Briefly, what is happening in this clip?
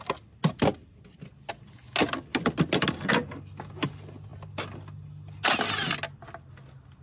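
Scattered sharp clicks and clatter of metal and plastic engine parts being handled and fitted by hand in an engine bay during reassembly.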